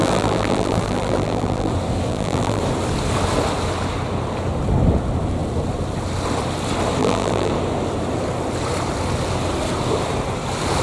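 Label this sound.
waves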